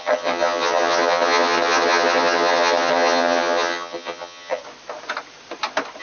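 Electric domestic sewing machine stitching at speed through layered fabric and wadding, a rapid, even run of needle strokes that stops about four seconds in. A few light clicks follow.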